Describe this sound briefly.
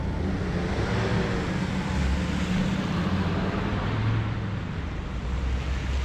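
Off-road 4x4s driving past one after another on a wet road: engines running and tyres hissing through standing water.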